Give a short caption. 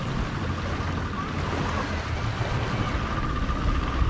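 Small waves washing gently onto a sandy beach, rising and falling softly over a low steady rumble.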